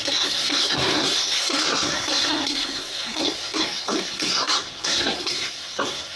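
Flat metal spatula scraping and stirring masala and freshly added tomato pieces around a steel kadai, two or three scrapes a second, over the steady sizzle of the spices frying in oil.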